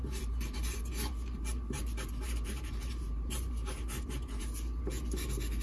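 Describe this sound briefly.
Sharpie marker scratching across drawing paper in quick, irregular sketching strokes, over a steady low hum.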